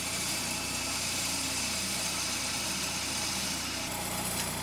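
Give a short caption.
Wood lathe switched on and running steadily, with the cutting noise of a diamond parting tool turning a tenon in the spinning wooden post.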